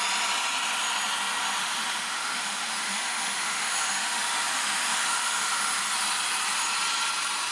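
Model diesel-locomotive freight train running on a layout: a steady engine-like drone with a whir and hiss and little deep rumble.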